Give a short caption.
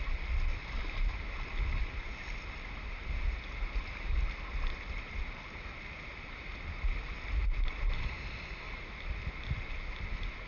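Shallow river water rushing steadily over a gravel bar, with irregular low buffeting on the microphone that peaks several times.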